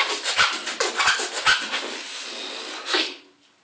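Beatboxing with a hand cupped over the mouth: a fast run of sharp clicks and scratch-like sounds with a few deep kick-drum thumps, then a held hiss for about a second. A last burst comes just after three seconds, and then the beatbox stops.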